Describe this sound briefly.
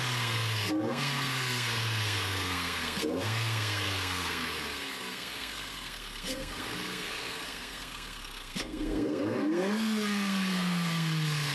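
Mitsubishi Lancer 1.8 MIVEC inline-four engine free-revving with a K&N Typhoon cold-air intake: a series of quick throttle blips, each pitch jump falling straight back.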